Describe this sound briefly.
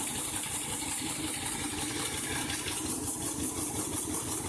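Miniature live steam locomotive in steam: escaping steam hissing, with a fast, even pulsing beat.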